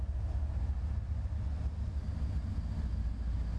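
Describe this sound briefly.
Union Pacific diesel locomotives passing close by at the head of a freight train: a heavy, steady low rumble of engines and rolling stock.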